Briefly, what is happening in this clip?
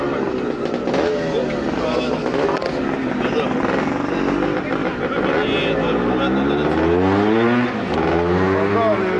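Several vintage racing motorcycle engines revving up and down at once, their pitch rising and falling over and over in overlapping sweeps.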